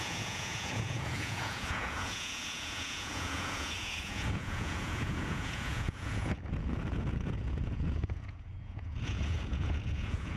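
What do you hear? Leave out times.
Freefall wind rushing over a helmet camera's microphone, a loud steady roar.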